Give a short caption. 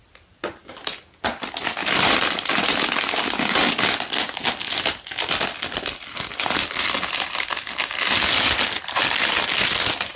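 Clear cellophane candy bag crinkling as it is handled and opened, in several bouts with short pauses between.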